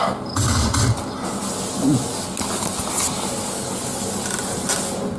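Thin plastic carrier bag crinkling and rustling under two kittens wrestling on it, with scattered sharp crackles. A couple of dull bumps come about half a second in.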